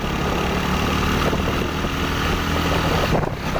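Win Detech 110 motorcycle's single-cylinder four-stroke engine running hard under load on a speed run, heard from the handlebars with wind and road noise. There is a short dip in the sound about three seconds in.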